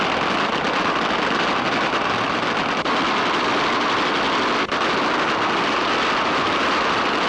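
Massed automatic gunfire from a line of Thompson submachine guns firing together, the shots merging into one steady, unbroken rattle.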